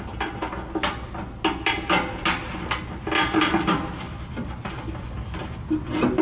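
Irregular light metallic clinks and taps of bolts and parts being handled against the underside of a truck's engine, thinning out after about four seconds.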